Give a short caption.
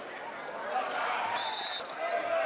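Live gym sound of a basketball game: a basketball bouncing on the hardwood court amid a crowd of voices, which echo in the large hall.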